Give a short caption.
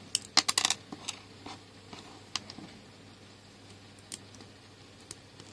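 Small plastic LEGO pieces clicking and snapping as they are handled and pressed together by hand: scattered sharp clicks.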